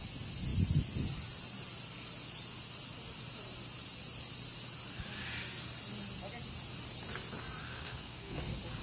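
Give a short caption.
A chorus of cicadas shrilling steadily and high throughout.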